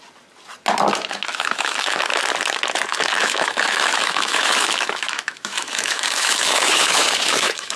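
Plastic bag crinkling and rustling as a part is pulled out and unwrapped from it, starting about half a second in.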